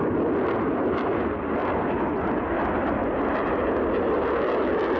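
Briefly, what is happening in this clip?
F-15J fighter's twin Pratt & Whitney F100 turbofans running at high power, afterburners lit, as the jet flies its display: a loud, continuous jet roar.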